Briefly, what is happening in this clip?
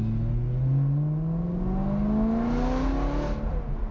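BMW M3 E92's V8 engine, fitted with a modified rear silencer and a pre-cat delete, heard from inside the cabin. It runs steadily.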